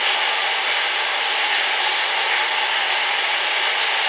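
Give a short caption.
Steady, even hiss like rushing air, strongest in the upper middle range, holding at one level without breaks.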